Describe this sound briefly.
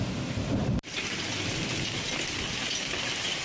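Heavy thunderstorm.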